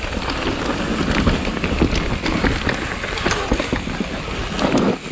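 Mountain bike descending fast over loose forest dirt: tyres rolling and skittering, with a constant run of clicks and rattles from the bike over the bumps, and a low rumble of wind on the microphone.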